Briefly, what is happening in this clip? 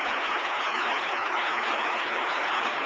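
Steady, even rushing noise of a W & H tilt-tray sortation conveyor running, with no separate clacks or tray tilts standing out.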